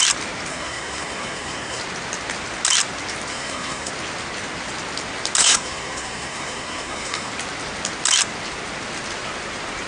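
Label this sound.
camera shutter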